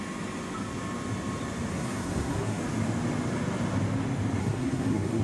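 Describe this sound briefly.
London Underground Piccadilly line train (1973 stock) running through the station, its wheels rumbling on the rails with a steady whine over the top.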